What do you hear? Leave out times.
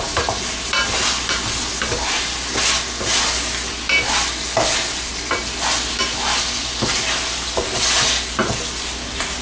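Tteokbokki rice cakes sizzling in oil and red seasoning in a frying pan while being stir-fried, with frequent short scrapes and taps of the spatula against the pan.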